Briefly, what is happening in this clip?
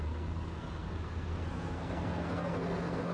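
Highway traffic passing one vehicle after another, each pass swelling and fading.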